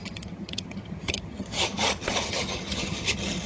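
Utility knife blade slicing through packing tape along the edge of a cardboard box: faint scraping with scattered short ticks and rasping strokes.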